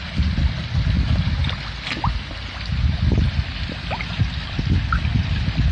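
Koi slurping and splashing at the water surface as they gulp floating food pellets: irregular wet gurgling pops.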